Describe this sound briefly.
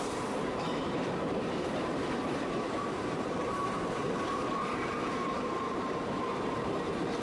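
R68A subway train pulling out of a station and picking up speed past the platform.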